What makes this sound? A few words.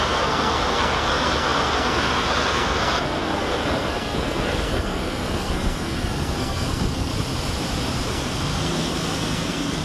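boat motor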